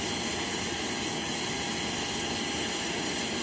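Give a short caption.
Steady mechanical drone of running airfield machinery, with high whining tones like a turbine engine's, during aircraft refuelling. Its tone shifts abruptly several times.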